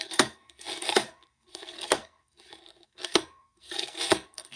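Sharp plastic clacks from a Bean Boozled game spinner being flicked by hand, five knocks about a second apart.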